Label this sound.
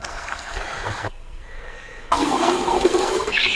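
chicken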